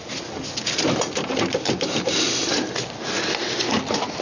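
Irregular clicks, knocks and rattles of metal and plastic parts being handled as the car's front panel is worked into place over the subframe.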